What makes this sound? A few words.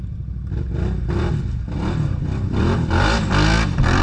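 ATV engine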